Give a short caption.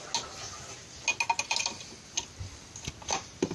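Irregular sharp plastic clicks and taps from a battery charger loaded with AA batteries being handled.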